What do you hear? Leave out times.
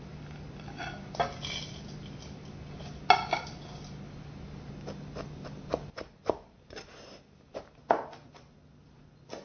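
Cauliflower being chopped with a knife on a cutting board into rice-sized crumbs.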